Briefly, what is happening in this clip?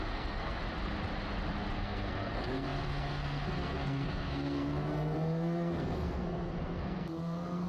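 Mk5 Volkswagen Golf GTI's turbocharged 2.0-litre four-cylinder, fitted with an aftermarket downpipe, pulling through a road tunnel with road noise throughout.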